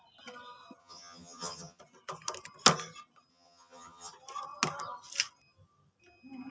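Handling noises on a small GX200-type gasoline engine, which is not running: scattered clicks, taps and small rattles of the plastic air-cleaner housing and metal parts, with one sharp knock about two and a half seconds in. Near the end a steady low hum starts.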